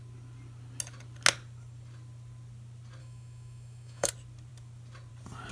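Sharp clicks of the metal push buttons on an N1201SA RF vector impedance analyzer as two of them are pressed and held to switch it on. There are two clicks close together about half a second in, the second the loudest, and one more about three and a half seconds in, over a steady low hum.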